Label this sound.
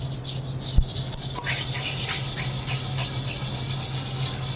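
whisk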